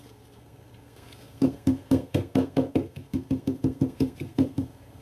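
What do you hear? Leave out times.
A stretched painting canvas knocked in quick succession, each knock with a short drum-like ring.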